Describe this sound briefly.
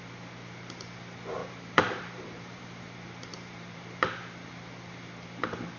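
Computer mouse clicks and a few sharper taps on a desk, some clicks in quick pairs, over a faint steady electrical hum.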